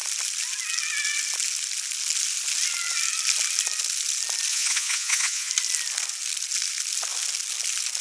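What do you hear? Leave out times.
Steady crackling hiss full of tiny clicks.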